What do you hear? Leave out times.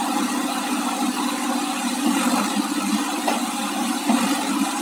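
Farmtrac 60 tractor's three-cylinder diesel engine running steadily under load as the tractor sits stuck, its rear wheel dug into loose grey sand.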